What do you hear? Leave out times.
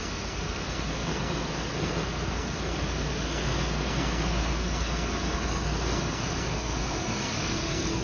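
A train running on the rails, with steady high-pitched wheel squeal.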